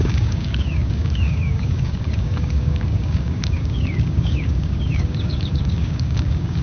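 Small birds chirping: about a dozen thin, short falling chirps spaced irregularly, with a quick run of short chirps near the end. A steady low wind rumble on the microphone runs underneath.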